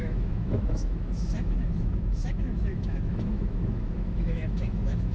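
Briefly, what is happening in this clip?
Steady low rumble of a car's engine and tyres heard from inside the cabin while driving, with voices talking over it now and then.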